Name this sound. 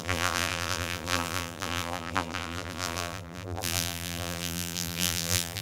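faucet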